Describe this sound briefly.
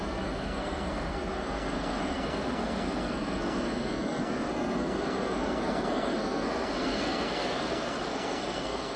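Jet airliner engines running on the runway, a steady rushing noise.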